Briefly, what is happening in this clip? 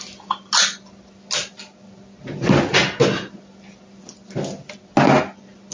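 Irregular clicks and knocks of kitchenware being handled on a counter.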